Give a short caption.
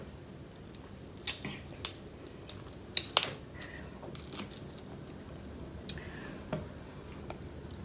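Close-up chewing of snow crab meat.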